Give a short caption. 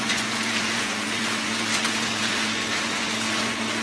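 Automatic horizontal hydraulic baler for cardboard (OCC) running: a steady, dense machine noise with a hydraulic pump's hum.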